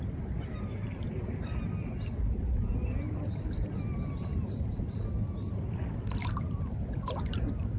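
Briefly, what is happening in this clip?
Small waves lapping gently at the shore of a calm bay, over a low steady rumble.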